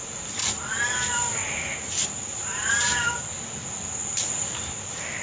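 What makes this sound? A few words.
cat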